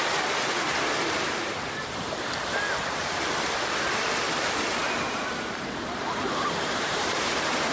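Small sea waves breaking and washing up a sand beach, swelling near the start and again near the end.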